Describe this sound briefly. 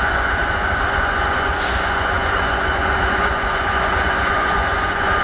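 BNSF freight train led by GE wide-cab diesel locomotives, approaching and passing at speed: a continuous low rumble that grows steadily louder.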